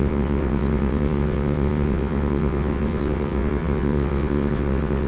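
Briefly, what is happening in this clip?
A steady mechanical drone: one constant humming tone over a low rumble, unchanging throughout, with no knocks or sudden sounds.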